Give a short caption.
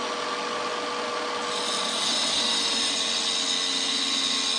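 Small tile cutter's diamond wheel running steadily with a motor whine, while the teeth of a carbide table-saw blade are ground against it.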